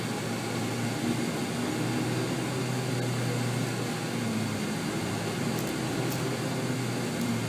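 Car engine and tyre noise heard from inside the cabin while driving: a steady low hum.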